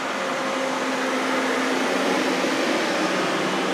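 Steady machine hum and whir: a low tone over an even fan-like rush, growing slightly louder.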